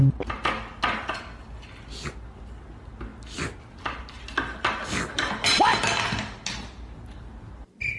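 Scattered light clinks and knocks, like dishes or small hard objects being handled, with a brief high squeak about five and a half seconds in.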